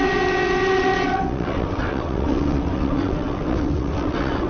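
A locomotive horn gives one steady blast of about a second and a half at the very start. Under it and after it is the continuous running noise of a moving electric train, with rail clatter.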